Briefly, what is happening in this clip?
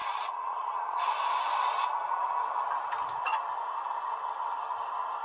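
A Roco H0 model of a DB class 218 diesel locomotive with an express coach, giving a steady noisy running sound as it moves along the track.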